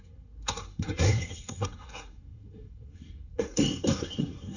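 Kitchenware clinking and knocking as dishes and containers are handled on a counter: a cluster of clinks about a second in, and another starting near the end.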